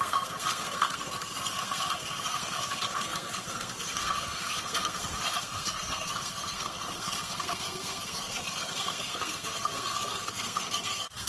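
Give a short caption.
Scale-model Case steam traction engine running under way, a steady fast stream of exhaust beats with mechanical clatter.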